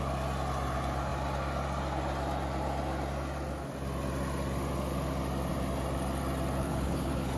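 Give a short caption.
John Deere F935 front mower's three-cylinder 878cc Yanmar diesel engine running steadily while mowing ryegrass.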